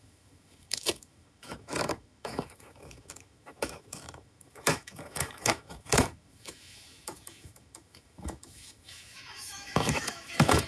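A plastic packing strap being cut and a cardboard box handled: scattered sharp clicks, snaps and scrapes, the loudest about four and a half seconds in and near the end, with some cardboard rustling just before the end.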